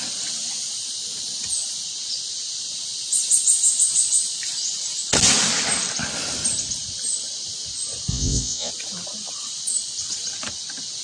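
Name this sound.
air rifle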